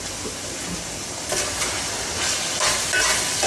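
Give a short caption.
A metal spoon stirs and scrapes ground beef browning in a deep pan, knocking against the pan several times with sharp clacks, over a steady sizzle of the frying meat.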